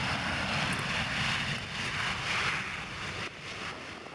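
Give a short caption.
Boeing 737-700's CFM56-7B jet engines on a landing: a steady jet rumble on final approach that grows louder as the airliner nears and touches down.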